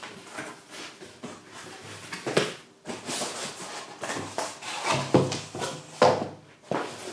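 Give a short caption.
Cardboard box flaps being opened and plastic-wrapped parts handled and lifted out of the box: irregular rustling and crinkling, with a few sharper knocks.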